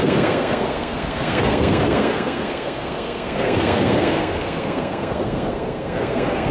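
Small waves washing onto a sandy Lake Huron beach, the surf swelling and falling about every two seconds.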